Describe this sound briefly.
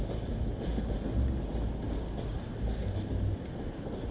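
Steady rumble and wind buffeting from a bicycle-mounted camera while riding on a wet path, with light rattling clicks from the bike.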